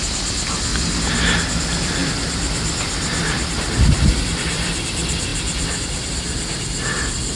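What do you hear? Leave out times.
Insects trilling steadily outdoors, a high, finely pulsing buzz, over a low rumble.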